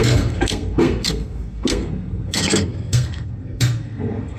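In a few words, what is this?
wrench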